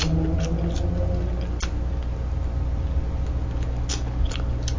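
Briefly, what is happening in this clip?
Close-up eating sounds from a person biting and chewing smoked chicken off the bone: irregular sharp mouth clicks and smacks, over a steady low hum.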